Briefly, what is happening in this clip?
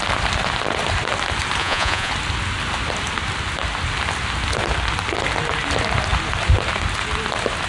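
Heavy rain falling and pattering on hard surfaces.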